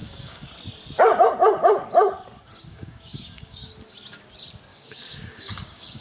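Dog barking: a quick run of about six sharp barks, about a second in.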